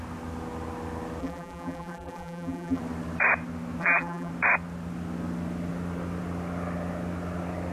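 Piston aircraft engine running with a steady low drone. About three to four seconds in come three short, loud bursts of radio squelch noise, less than a second apart.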